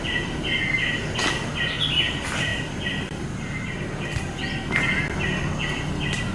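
Rhythmic outdoor chirping, short high chirps about three a second, breaking off about three and a half seconds in and resuming a second or so later, over a faint steady background hum and a few light clicks.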